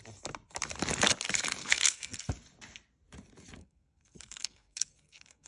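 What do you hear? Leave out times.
Foil seal of a Kinder Joy plastic egg capsule being peeled and torn, with crinkling foil and the rustle of a folded paper leaflet being opened, plus small sharp clicks of plastic handling. The sounds come in irregular bursts with short pauses between them.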